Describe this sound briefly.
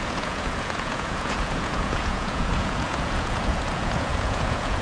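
Rain falling steadily.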